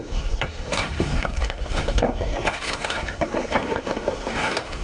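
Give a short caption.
Hand tools working a dry dirt yard: irregular scrapes and knocks of a shovel, hoe and broom against soil, wood scraps and leaf litter.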